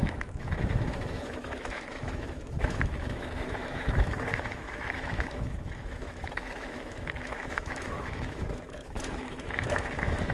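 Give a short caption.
Trek Marlin 6 hardtail mountain bike riding fast down a loose gravel trail: tyres rolling over gravel with the bike rattling, and wind buffeting the camera microphone.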